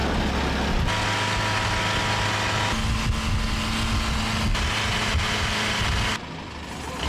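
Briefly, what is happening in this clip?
Long-tail boat's engine running steadily while the boat is underway.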